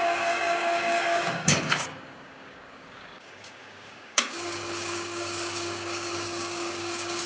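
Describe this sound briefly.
Electric wire-rope winch motor of a mini roof crane running with a steady hum.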